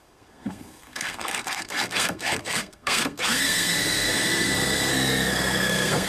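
Cordless battery drill-driver spinning a bit into an MDF speaker baffle ring on a car door panel. It runs in several short trigger bursts, then holds a steady whining run of about three seconds that rises as it spins up and drops as it stops, then gives a few more short bursts.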